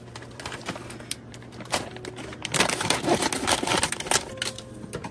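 Plastic bag of vegetables crinkling as it is handled and emptied into the soup pot, with irregular rustles and clicks that are busiest about two and a half seconds in.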